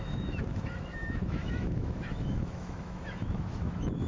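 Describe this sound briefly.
Wind buffeting the microphone, a heavy rumble throughout.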